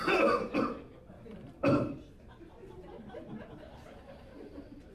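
A man coughing hard into his fist close to a microphone: a quick run of rough coughs in the first second, then one more sharp cough about two seconds in.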